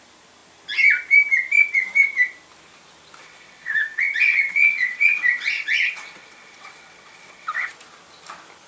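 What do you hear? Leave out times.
Male cockatiel singing in whistled phrases: a short note.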